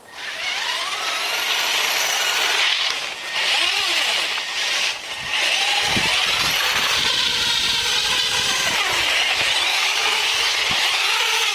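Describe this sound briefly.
Electric motor and drivetrain of a Traxxas Stampede RC truck whining as it drives on snow. The pitch rises and falls with the throttle, and the sound drops out briefly several times when the throttle is let off.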